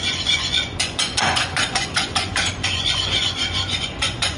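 Raw eggs being beaten by hand with a utensil in a glass bowl: quick rhythmic clinks of the utensil against the glass, about five strokes a second, that stop just before the end.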